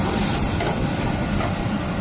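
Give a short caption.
Toy remote-control excavator's electric motors and plastic gears running steadily, a rattling whine whose pitch shifts as the bucket digs into soil.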